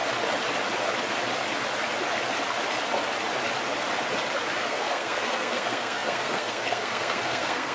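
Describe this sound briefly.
Stream flowing: a steady, even rush of running water.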